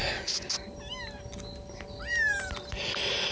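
Two short, high animal calls, each bending down in pitch, the second louder, over a faint steady hum.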